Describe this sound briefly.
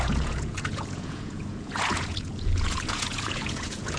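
Wind buffeting the microphone and water around a small plastic-hulled boat.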